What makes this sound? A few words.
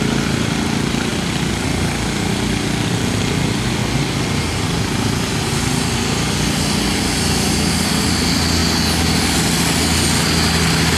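boat engine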